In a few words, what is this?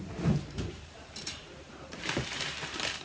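basket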